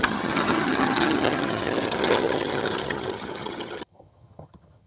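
Hard plastic wheels of a child's foot-powered ride-on toy car rolling and rattling over brick pavers, a gritty clatter full of small clicks. It cuts off suddenly about four seconds in, leaving faint room sound with a few soft knocks.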